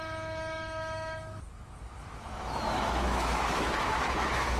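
Train horn sounding a held chord of several notes, which cuts off about one and a half seconds in; then the rising rush and low rumble of a passenger train going past.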